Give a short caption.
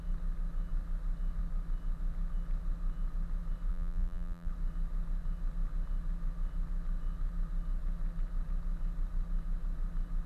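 Kenworth truck's diesel engine idling steadily with an even low pulse.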